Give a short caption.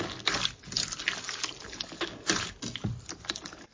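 Slime being squeezed and kneaded by hand: wet squishing with dense crackling and popping clicks. Several different slimes in turn.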